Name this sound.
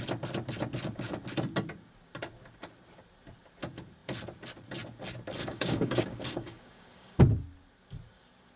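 ratchet wrench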